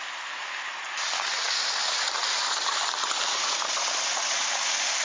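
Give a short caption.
Steady rush of running water: sewage overflow from a blocked sewer flowing along a street.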